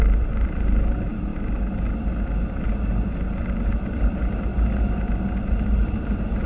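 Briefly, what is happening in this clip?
Ford Focus RS mk3's 2.3-litre turbocharged four-cylinder engine heard from inside the cabin at speed, under heavy wind and road rumble.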